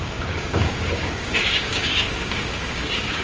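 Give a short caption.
Hand ratchet clicking in short runs as the 15 mm nuts on a quick-change differential's front cover are turned.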